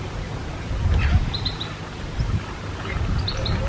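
Small birds chirping, short high chirps in quick clusters of three or four that repeat every second or so, over a low rumble that swells about a second in.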